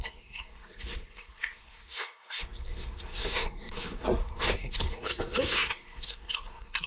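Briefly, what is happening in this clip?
Two people eating instant noodles straight off plates with no hands: close-up slurping and chewing in many short, irregular sounds.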